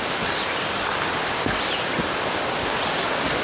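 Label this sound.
stream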